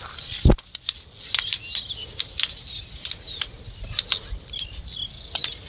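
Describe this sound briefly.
Marigold flower heads snapped off their stems by hand.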